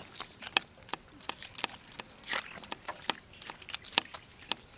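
Garlic cloves peeled by hand, the dry papery skins crackling and tearing in irregular short snaps, with the light clicks of a kitchen knife trimming cloves on a wooden chopping board.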